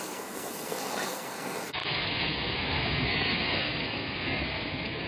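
Sea water splashing and churning as a swimmer kicks and strokes in shallow water close by. The sound changes abruptly about one and a half seconds in.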